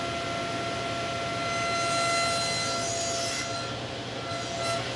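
SawStop table saw running quietly with a steady whine while a plywood board is pushed over the blade to cut a shallow quarter-inch dado. The cut swells a little in the middle, and the whine fades out about four and a half seconds in.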